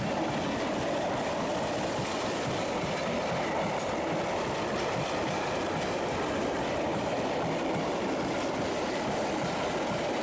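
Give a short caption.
Freight train of loaded container flat wagons rolling past, a steady, loud rumble of steel wheels on the rails that runs on without a break.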